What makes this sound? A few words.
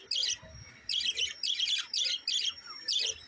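budgerigar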